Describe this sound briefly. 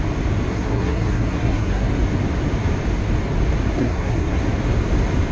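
Steady rush of airflow over the canopy, heard inside the cockpit of a Schleicher K13 two-seat glider in flight.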